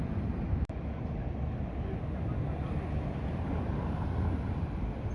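Low outdoor rumble of wind buffeting the phone's microphone over street traffic, with a brief dropout about half a second in.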